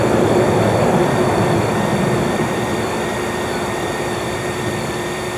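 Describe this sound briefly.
Lego Technic 8258 crane truck's battery-powered electric motor running with a steady whine, on dying batteries.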